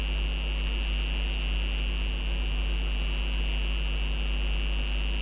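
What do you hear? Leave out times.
Steady electrical mains hum with a thin, constant high whine and a faint hiss over it.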